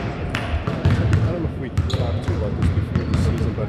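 Basketballs bouncing on a hardwood gym floor, irregular thuds in a large gym, with players' voices in the background.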